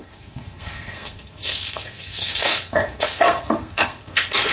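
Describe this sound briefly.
Scattered knocks, clatter and scraping as a tape measure, a metal square and a board are handled on a miter saw's table.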